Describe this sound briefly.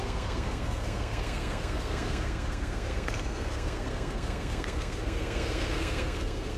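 Freight train tank cars rolling past: a steady rumble of steel wheels on rail, with a few faint clicks from the wheels.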